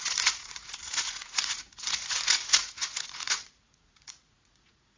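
GAN 3x3 speed cube being turned rapidly by hand, its plastic layers clicking and rattling in quick runs of turns as the scramble is applied. The turning stops a little past halfway, leaving only a few faint ticks.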